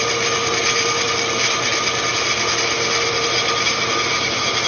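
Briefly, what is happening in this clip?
Vertical bandsaw running with a steady whine as its blade shaves the edge of a particleboard panel that rides against the back of the blade.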